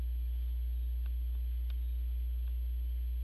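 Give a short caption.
Steady low hum, with faint scattered rustles and scratches from a small dog squirming and rolling on a towel on a couch.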